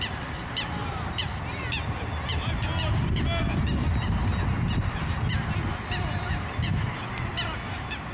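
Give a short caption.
Geese honking: many short calls in quick, irregular succession over a steady low rumble.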